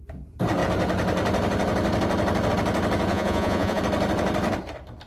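Electric domestic sewing machine stitching at a steady, fast, even rhythm, starting about half a second in and running down to a stop near the end.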